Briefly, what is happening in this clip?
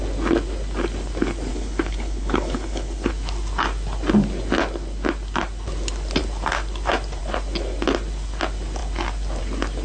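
Close-miked biting and chewing of hard chalk and clay-chalk chunks.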